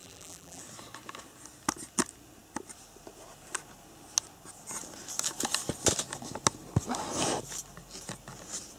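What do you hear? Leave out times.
A fabric tool bag being handled: the nylon case rustles in several bursts, with scattered sharp clicks from the metal drivers and fittings inside it.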